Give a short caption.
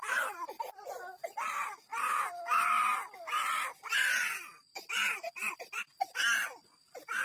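Toddlers' voices: high-pitched shouting and babbling in short calls, one after another.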